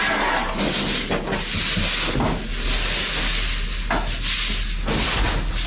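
Broom sweeping a concrete floor: irregular swishing strokes, with a couple of light knocks in the middle.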